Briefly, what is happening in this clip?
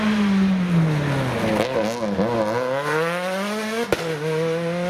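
Citroën C2 rally car at speed: the engine note drops through downshifts as it brakes for a bend.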